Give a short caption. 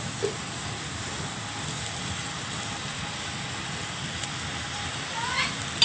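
Gas stove burner hissing steadily under an empty wok as it heats, with a few sharp knocks and clatters.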